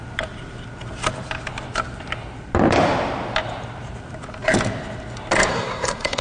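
Plastic clicks and knocks of the ECU's wiring connectors being unlatched and pulled off: safety clips and red locking levers flipped up and the connectors worked free. The clicks are scattered, with louder knocks about three, five and five and a half seconds in.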